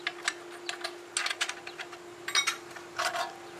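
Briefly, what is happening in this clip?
Hard objects being handled: scattered short clicks and scrapes in small clusters, over a steady faint hum.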